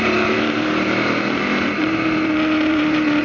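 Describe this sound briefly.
Limited Sportsman stock car's engine heard loud from inside the cockpit, running at speed on track, its pitch rising and falling as the car goes around the oval.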